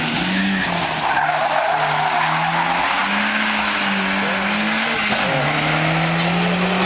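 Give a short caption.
Car engine working hard through an autoslalom course.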